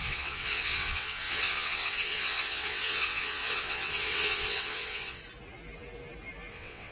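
Traxxas TRX-4 RC crawler's electric motor and geared drivetrain whining, rising and falling in pitch with the throttle as the truck crawls over rock. The sound drops to a much quieter background about five and a half seconds in.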